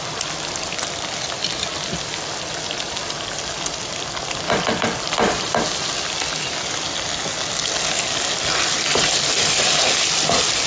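Ground beef and tomato sauce sizzling in a pot while a wooden spoon stirs it. About five seconds in comes a quick run of about five sharp knocks, and the sizzling and stirring grow louder toward the end.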